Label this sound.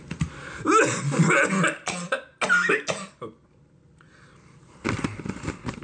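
cough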